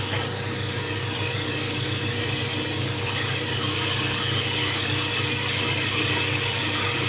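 Kitchen tap running steadily into a sink while dishes are rinsed.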